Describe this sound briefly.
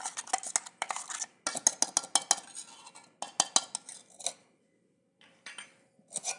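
A metal spoon stirring and scraping wet ground spice paste inside a stainless steel mixer-grinder jar, with rapid clinks against the jar and blade as the paste is loosened with a little water.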